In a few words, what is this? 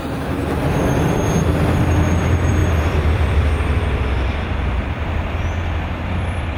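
dump truck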